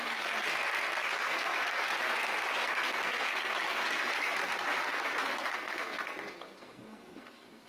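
Audience applauding: dense clapping that starts at once and dies away about five and a half to six and a half seconds in.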